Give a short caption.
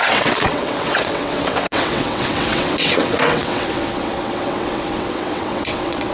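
Hands handling small plastic objects on a wooden desk.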